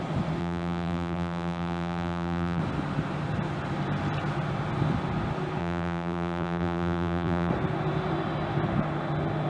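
Distant jet engines of an Airbus A300 freighter running at low taxi thrust: a steady rush with a low hum and a faint high whine. A second low tone comes in about five and a half seconds in.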